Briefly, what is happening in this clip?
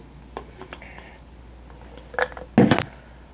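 Scattered small clicks and taps of a plastic jar of gummy vitamins being handled.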